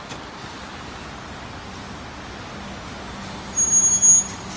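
Steady road traffic noise from a busy multi-lane city road, with a low engine rumble and a brief louder swell about three and a half seconds in.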